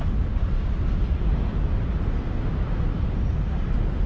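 Steady low rumble of wind buffeting the microphone of a camera riding on a bicycle, with city street traffic noise mixed in.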